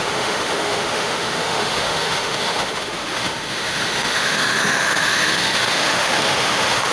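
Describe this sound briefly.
Hornby OO-gauge Southern Schools class model steam locomotive with a tender-driven motor, running on a layout hauling coaches.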